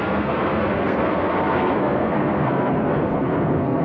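Jet noise from a formation of Red Arrows BAE Hawk jets flying past: the loud, steady sound of their turbofan engines, even in level throughout.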